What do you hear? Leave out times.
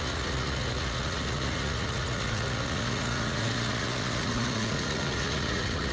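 Briggs & Stratton Animal single-cylinder four-stroke engine of a dirt champ kart running at speed on a practice lap, heard from on board.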